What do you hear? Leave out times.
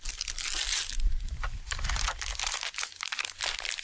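Plastic food bags crinkling as they are picked up and handled: a thin tortilla bag and a pouch of shredded cheese.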